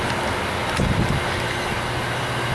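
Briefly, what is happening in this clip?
Virginia Railway Express bilevel passenger coaches rolling past on the rails with a steady rumble and wheel clatter. The sound slowly fades as the rear cab car draws away.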